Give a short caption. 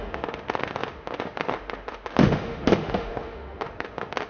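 Fireworks display: aerial shells bursting in quick succession, sharp echoing bangs with dense crackling between them.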